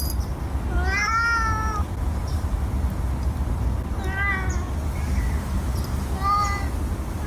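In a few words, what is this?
cat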